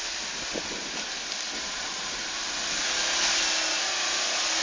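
Land Rover Defender's engine working under load as it crawls through deep mud ruts, with a steady hiss over it; it grows louder about three seconds in.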